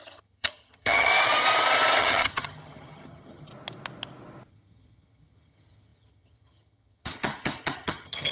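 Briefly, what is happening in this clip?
Kitchen sounds of espresso being made by hand. Scattered clicks come first.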